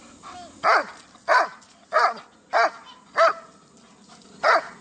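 German shepherd dog barking steadily at a helper holding a protection sleeve, the hold-and-bark guarding exercise of Schutzhund protection work: six barks at an even pace of nearly two a second, with a slightly longer gap before the last.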